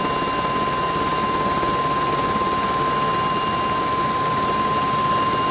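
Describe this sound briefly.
Helicopter turbine engines and rotor running steadily: a high, constant whine over a dense rushing noise.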